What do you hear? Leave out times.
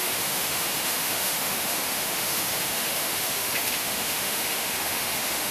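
Heavy rain pouring down steadily, drops splashing on wet paving.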